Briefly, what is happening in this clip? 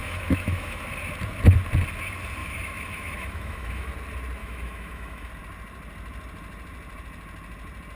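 Kart engine running at speed on the onboard microphone, its pitch rising and falling through the corners.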